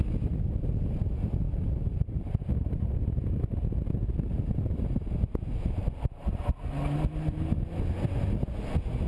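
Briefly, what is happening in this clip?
Car launching hard from a standing start.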